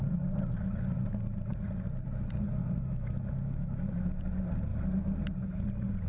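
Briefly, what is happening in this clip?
Quad bike (ATV) engine running steadily under load, heard up close from the riding machine, with water splashing as it drives through puddles and a stream.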